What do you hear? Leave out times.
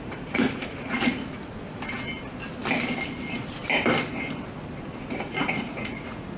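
A table knife cutting through batter-fried porgy in a ceramic dish: the blade clinks and scrapes against the dish in about eight irregular sharp knocks.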